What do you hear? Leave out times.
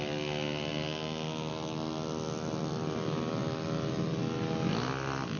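Tuned drag-racing motorcycle engines revving hard, their pitch sweeping up and down several times.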